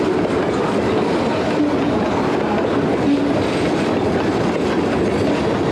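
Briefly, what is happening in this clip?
Steel ore hopper cars of a freight train rolling past at close range: a loud, steady rumble of steel wheels on rail, with scattered clicks.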